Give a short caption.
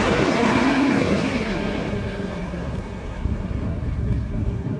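A red electric locomotive passing by on the line: a rushing noise that swells and fades, with a motor tone that glides down as it goes past.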